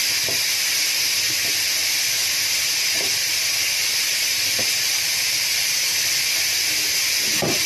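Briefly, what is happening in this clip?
Steady hiss of steam from a pressure cooker cooking on the stove, under the soft rustle of hands rubbing oiled couscous grains in a bowl. A few light knocks.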